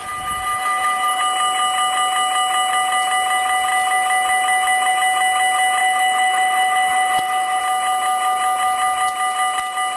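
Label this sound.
level crossing bell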